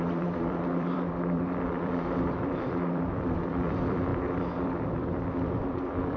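Aventon Aventure 2.0 fat-tire e-bike riding on pavement: a steady hum from its rear hub motor and knobby tires over rushing noise. The hum's pitch dips slightly about a third of half a second in and comes back up about three seconds in.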